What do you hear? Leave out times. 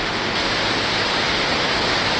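Steady rain heard from inside a warehouse.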